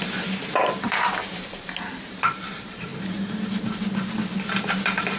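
Polished cherrywood toy parts knocking and clicking together as the towing eyes are fitted to a wooden chassis by hand. There are a few sharp knocks in the first two and a half seconds, then a run of lighter clicks near the end.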